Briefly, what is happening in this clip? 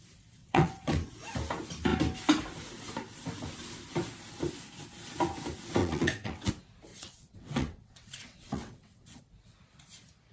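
A thin plastic bin liner rustling as it is handled and fitted over a small plastic bathroom bin, with irregular knocks and clatter from the bin being set down and moved.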